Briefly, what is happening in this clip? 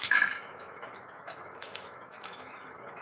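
Scattered light clicks and clinks as roasting potatoes are checked in the embers of a clay chulha.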